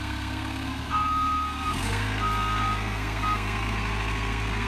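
Diesel engine of a 2004 Caterpillar 257 rubber-track skid steer loader running steadily, getting a little louder about one and a half seconds in as it works. Its backup alarm sounds three times from about a second in: a long beep, a shorter beep and a brief blip.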